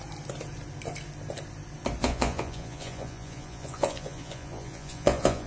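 Tomato purée squeezed from a pouch into a pot of simmering soup: soft squelching and patter, with scattered light clicks and knocks of the pouch and ladle on the pot, the sharpest near the end.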